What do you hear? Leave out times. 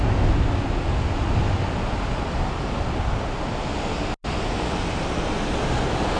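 Steady low rumble of road and tyre noise from a car driving along a city street in traffic.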